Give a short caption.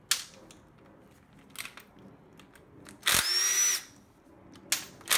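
Cordless power driver with an 8 mm socket spinning out engine-cover bolts on a Kawasaki Ninja 250 in about eight short runs. Each run starts with a click and carries a motor whine that rises in pitch, and there are small clicks between runs.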